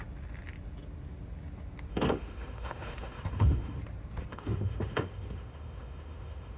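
Handling noises from cutting vinyl and contact paper at a craft table: two sharp knocks about two and three and a half seconds in, then a few lighter clicks around five seconds.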